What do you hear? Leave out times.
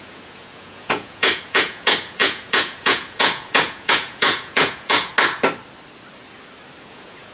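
A hammer driving nails to fix bamboo roofing onto a wooden pole frame.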